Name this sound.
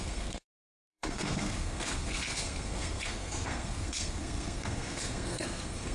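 glassware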